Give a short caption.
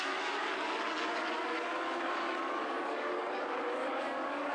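A pack of motorcycle-engined dwarf race cars at racing speed. Many high-revving engines overlap, their pitch rising and falling as the cars accelerate and lap the oval.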